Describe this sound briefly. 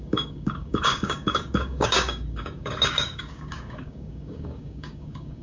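Kitchen handling sounds while dry ingredients are prepared: clinks and knocks of a glass mixing bowl, metal mesh sieve and measuring utensils, with rustling as flour goes into the sieve.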